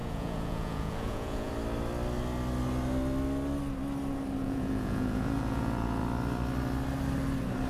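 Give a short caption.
Motorcycle engine running at high, fairly steady revs under way, its pitch dipping slightly a few times, over a rush of road and wind noise.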